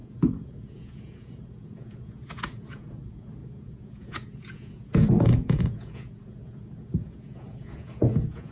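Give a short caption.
Scissors snipping and clacking as they cut the tough old roots off a Pachypodium brevicaule caudex: a handful of separate clicks and knocks.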